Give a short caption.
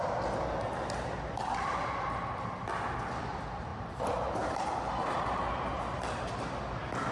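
Pickleball paddles striking a hard plastic pickleball and the ball bouncing on the court: a string of sharp pops at irregular intervals, echoing in a large hall.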